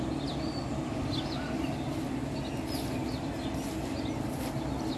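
Steady low hum of machinery running at a grain-loading site, with many short, high bird chirps scattered over it.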